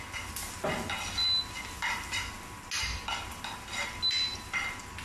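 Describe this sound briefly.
A spoon stirring and scraping sliced onions, dry red chillies and curry leaves frying in oil with mustard and cumin seeds in a non-stick frying pan: irregular scraping clicks over a steady sizzle.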